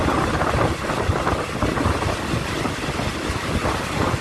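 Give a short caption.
Passenger train carriage running at speed, heard from an open window: a steady rumble of wheels on the rails with rapid clattering throughout.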